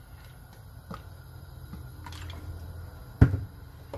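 Cooking oil being poured from a plastic bottle into an aluminium pan: a quiet low pouring sound with a few light clicks. A single sharp knock comes near the end.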